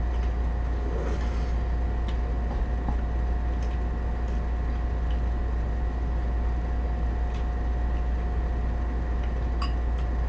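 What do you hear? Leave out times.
A steady low background hum with two faint steady tones over it, and scattered soft clicks and small noises of chopsticks and eating.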